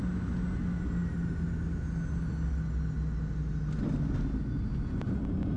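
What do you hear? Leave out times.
Cabin sound of a Fokker 70 jet landing.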